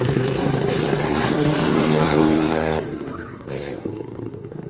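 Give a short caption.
Loud engine of a vehicle with an open, unmuffled exhaust (escape libre) passing close by, its note rising as it revs.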